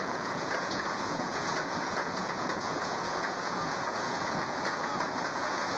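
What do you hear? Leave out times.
Hailstorm: hail and heavy rain pelting the ground in a dense, steady roar, peppered with sharp ticks of hailstones striking.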